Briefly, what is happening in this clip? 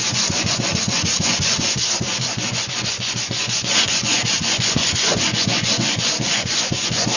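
800-grit sandpaper wet-sanding by hand over the peeling clear coat of a truck fender: a steady run of quick back-and-forth rasping strokes on the wet paint.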